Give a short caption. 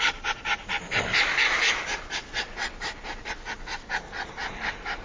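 Dog panting rapidly and evenly close to the microphone in a vehicle cab: the heavy breathing of an excited dog.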